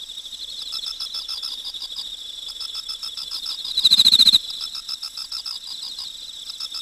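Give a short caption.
Crickets chirping: a steady high trill.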